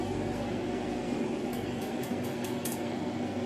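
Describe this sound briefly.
Lampworking bench torch burning steadily, a continuous rushing hum while glass is worked in its flame.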